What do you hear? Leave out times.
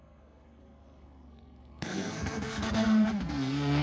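Dodge Challenger accelerating hard past.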